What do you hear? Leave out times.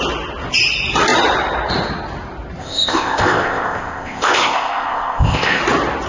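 A squash rally: the rubber ball struck by racquets and smacking off the court walls in quick, irregular succession, with an echo from the hall.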